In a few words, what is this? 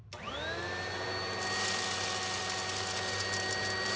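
vacuum cleaner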